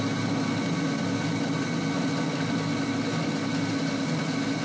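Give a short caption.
A homemade CNC lathe running steadily, its spindle motor humming with several steady tones while the tool takes a turning cut on a metal bar. The builder says this motor makes a horrible sound and is not sure what is wrong with it.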